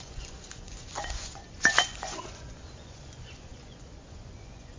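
Metal dumbbells knocking and clinking together as they are handled, a few sharp clinks about a second and two seconds in, the second ringing briefly, then near-quiet.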